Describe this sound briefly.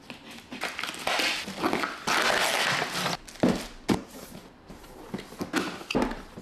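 Paper and cardboard packaging crinkling and rustling in irregular bursts as a box is unpacked by hand, with tissue wrapping being crumpled and pulled out.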